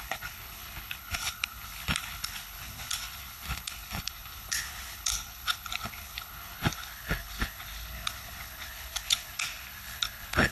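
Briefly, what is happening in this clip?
Small irregular clicks and taps of an Allen key and mounting bolts against the metal and plastic bracket of an e-bike handlebar display as the bolts are put in by hand.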